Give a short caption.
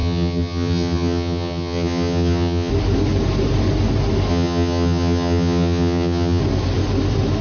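Stainless-steel rotary drum dry-cleaning machine for chili peppers and spices running: a steady rumbling drone of the turning drum and its drive.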